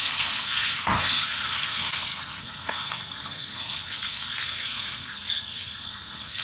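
Dry fallen leaves rustling and crackling as a baby macaque moves over them, with a few sharper clicks early on, over a steady high hiss.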